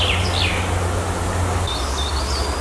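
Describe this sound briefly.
Spring woodland songbird chorus.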